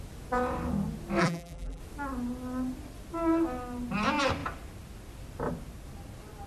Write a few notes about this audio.
no cricket at that day ... strong wind outside, exercising creaking with wooden doors inside